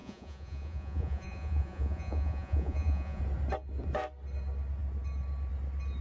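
A train passing close by, with a loud, steady low rumble. Two short, sharp sounds come about four seconds in.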